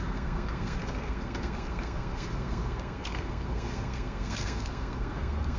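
Soft plastic clicks and rustles as a PVC figure's boots are pushed onto the pegs of its clear plastic display base and the figure is pressed down to stand, with a handful of separate clicks, the sharpest about four and a half seconds in.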